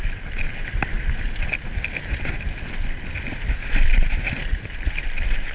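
Giant Reign full-suspension enduro mountain bike ridden fast over a dirt trail: wind buffeting the microphone over tyres rumbling on the dirt. A sharp knock comes about half a second in and a louder one near the end, as the bike hits bumps.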